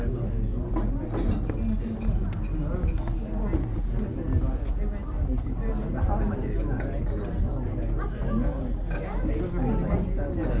Busy Cafe, Ledbury, Herefordshire, UK - Busy Cafe
Lunch time in a busy cafe. It is warm and we are eating outside in the courtyard.
MixPre 6 II with 2 x Sennheiser MKH 8020s. My home made windjammer is mistaken for a dog under the table, the third time this has happened.
15 October 2021, 12:19